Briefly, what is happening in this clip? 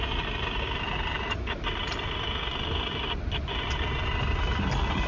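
Inside the cabin of a 2019 Subaru Forester driving on a rough dirt trail.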